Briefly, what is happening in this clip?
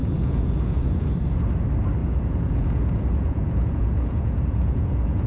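Steady low rumble of a commuter train running on the track, heard from inside the passenger carriage.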